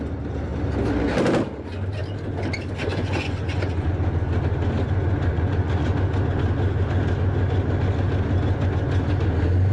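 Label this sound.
gunfire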